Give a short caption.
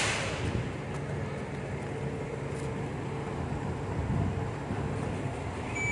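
Volvo FE 300 recycling truck running.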